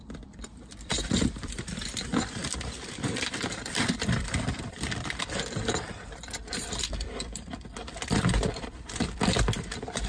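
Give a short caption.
A bunch of keys jangling and clinking while one key is dragged along the packing tape of a cardboard box to slit it open, giving irregular clicks and short scrapes.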